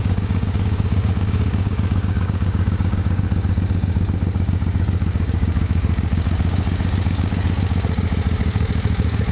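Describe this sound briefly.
1971 Moto Guzzi V7 Special's air-cooled transverse V-twin idling steadily.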